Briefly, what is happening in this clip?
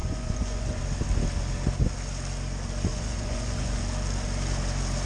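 Small outboard motor running steadily at speed, pushing an inflatable boat through the water, with wind buffeting the microphone.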